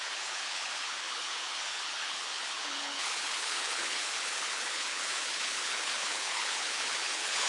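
Rushing water of a shallow rocky stream, a steady hiss that grows louder in two steps, about three seconds in and again near the end. A person's voice holds a short steady note near the end.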